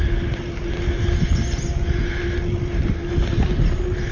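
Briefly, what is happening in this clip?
Wind rumbling on a GoPro's microphone and tyre noise from a bicycle rolling along a paved trail, under a steady hum.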